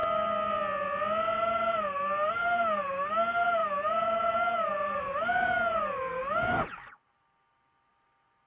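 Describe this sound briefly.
DJI FPV drone's motors and propellers whining, the pitch rising and falling as the throttle changes.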